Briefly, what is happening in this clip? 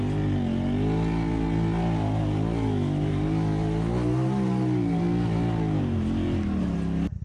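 Polaris RZR side-by-side's engine revving hard under load, its pitch surging up and down repeatedly as the throttle is worked on a steep, loose hill climb.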